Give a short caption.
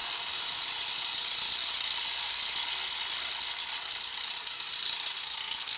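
Cordless drill boring out a steel rivet in a truck frame bracket.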